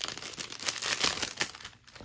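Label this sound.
plastic bag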